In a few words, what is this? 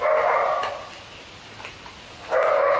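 animal call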